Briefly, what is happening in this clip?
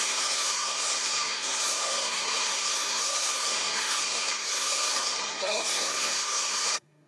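Loud machinery noise.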